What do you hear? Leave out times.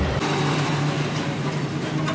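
An engine running steadily.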